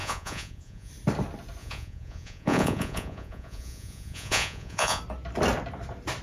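A series of separate knocks and clunks of objects being handled and set down, as the removed boiler of a miniature steam locomotive is put aside. There are about seven, the sharpest about two and a half seconds in.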